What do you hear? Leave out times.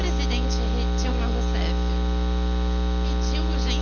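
Loud, steady electrical mains hum with a stack of overtones, which covers everything else. A faint voice is barely audible beneath it at times.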